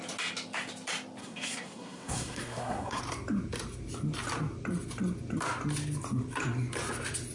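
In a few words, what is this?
plaster molds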